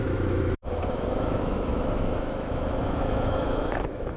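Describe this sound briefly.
BMW F700GS parallel-twin motorcycle engine running steadily under way.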